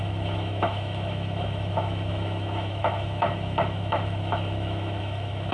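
Steady low electrical hum, with a handful of faint, irregular clicks and one sharper click shortly before the end.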